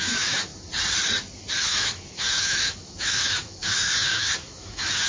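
Aerosol can of automotive spray paint hissing in short, even bursts, about seven of them, a little under one a second, as the nozzle is pressed and released.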